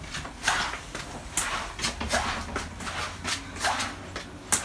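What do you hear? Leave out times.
Footsteps and irregular knocks and clatters inside a narrow railroad car, a person walking through it.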